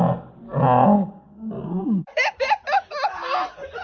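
Deep, hearty laughter in long bouts, then, after an abrupt cut about two seconds in, higher-pitched laughter and chatter.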